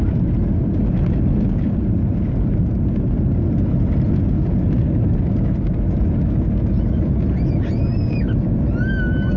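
Cabin noise of a Boeing 737-900ER on its landing rollout: a loud, steady low rumble of the engines and the wheels on the runway as the jet slows.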